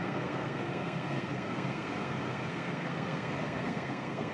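Passenger coaches of a charter train passing close by: a steady, loud rush and rumble of wheels on the rails.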